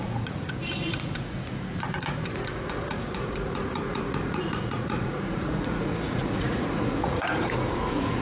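Clear plastic grinder cup tapped repeatedly against the rim of a metal espresso portafilter basket to knock the last ground coffee out: a run of about a dozen light clicks, three or four a second, then a single louder knock near the end as the portafilter is moved on its saucer.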